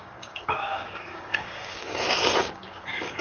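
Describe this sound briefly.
People eating ramen.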